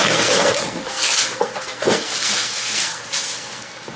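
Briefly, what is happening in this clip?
Cardboard trading-card box being torn open by hand: tape peeled off and cardboard ripping and rustling in irregular bursts.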